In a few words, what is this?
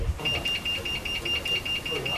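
electric bell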